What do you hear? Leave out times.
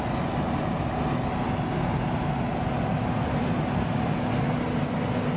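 John Deere 850K crawler dozer's diesel engine running steadily under load as the dozer pushes a blade-load of sandy dirt, a loud drone with a held, unchanging pitch.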